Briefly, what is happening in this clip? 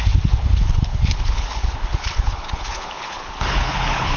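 Outdoor wind buffeting the microphone in gusts, with scattered footsteps crunching on dry fallen leaves.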